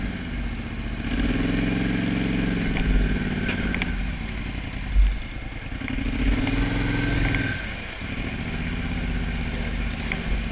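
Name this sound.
ATV engine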